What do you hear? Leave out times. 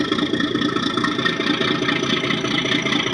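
Sound-fitted model Class 37 diesel's Ruston engine sound, played through the model's EM1 speaker.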